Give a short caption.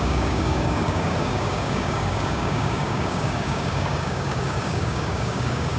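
Patongko (Thai fried dough sticks) deep-frying in large woks of hot oil: a steady sizzle, with a low rumble underneath.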